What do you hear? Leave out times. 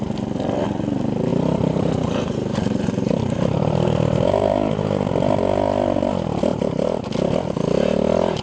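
Small motorcycle engine being ridden hard along a rough trail, its pitch rising and falling continuously as the rider works the throttle.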